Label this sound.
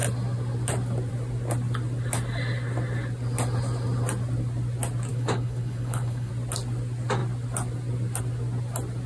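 ticking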